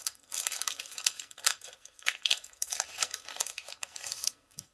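Trading card booster pack's foil wrapper crinkling and crackling as it is torn open and handled by hand, stopping shortly before the end.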